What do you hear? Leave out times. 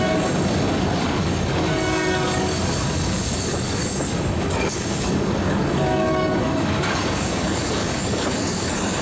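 Loaded freight cars (covered hoppers and tank cars) rolling past close by: a steady heavy rumble of steel wheels on rail, with wheels squealing in short intermittent tones and a few sharp clacks over rail joints.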